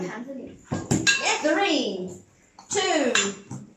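Tableware clinking on the table, a sharp knock of bowls, plates and spoons about a second in. A voice speaks in two short phrases with sweeping pitch.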